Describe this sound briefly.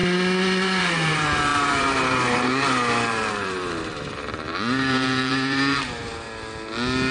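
A small youth dirt bike's engine is revved in repeated short bursts of throttle, rising and falling in pitch as it rides the track.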